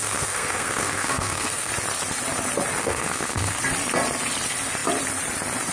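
Chopped shallots and tomato sizzling in hot sesame oil in a stainless steel pan while being stirred: a steady crackling sizzle with scattered taps and scrapes of the spatula against the pan.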